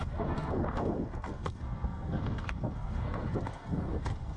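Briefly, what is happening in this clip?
Stunt scooter's 110 mm wheels rolling over concrete with a steady low rumble, punctuated by sharp clicks and knocks as the loose scooter rattles over the ground.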